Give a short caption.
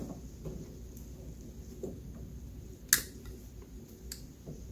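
Hand cutting pliers snipping and clicking on the plastic insulation of a copper wire while it is stripped by hand: a few faint sharp clicks.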